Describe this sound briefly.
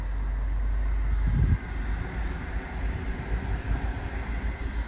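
A newly fitted replacement heater blower fan in a 2019 Skoda Superb, running and pushing a steady rush of air out of the dashboard vents. It runs with no rattle or grinding: the fresh motor has cured the old one's noise.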